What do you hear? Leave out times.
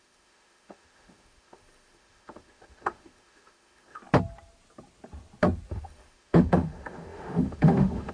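Knocks, clicks and rattles of a kayak and fishing tackle as a jigging rod and spinning reel are worked against a hooked fish.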